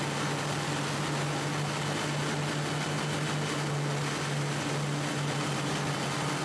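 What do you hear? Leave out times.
Twin Scania 12-litre six-cylinder diesel engines of a high-speed boat running steadily at high power, a strong low hum under a dense, even rushing noise that does not change.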